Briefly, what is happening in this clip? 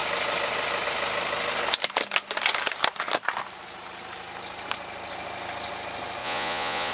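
Plastic toy vehicles cracking and crunching under a car tyre as it rolls over them, over the steady running of the car's engine. The cracking comes in bursts.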